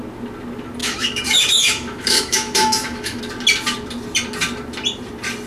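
Hand-pumped auto-siphon racking cane: its plunger worked up and down in a glass jug of beer, giving a quick run of short strokes, several a second, beginning about a second in. This is the priming of the siphon, drawing beer up into the tube to start it flowing.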